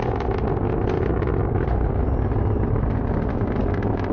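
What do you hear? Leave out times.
Atlas V 401 rocket's RD-180 first-stage engine heard from a few miles away: a steady, deep rumbling roar broken by irregular bursts of crackling.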